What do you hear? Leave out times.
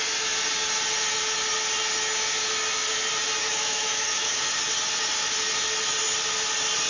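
Shen Ko SKG 230S multiple-spindle vertical slicer running, its saw blades cutting boards as the feed rollers draw them through.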